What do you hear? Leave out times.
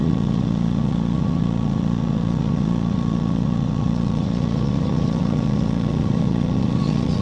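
An engine idling steadily.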